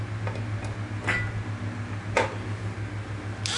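A step-up inverter hums steadily while a few clicks and knocks of handling sound. Near the end a small 100 V, 20 W Broson electric die grinder switches on, spinning up quickly to a steady high whine.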